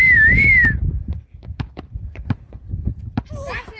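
A person whistling one loud note for about a second, its pitch wavering up and down. It is followed by irregular sharp knocks of a basketball being bounced on an asphalt court, with a short voice near the end.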